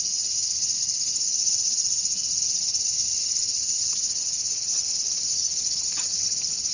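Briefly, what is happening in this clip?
Steady high-pitched chorus of insects chirring outdoors.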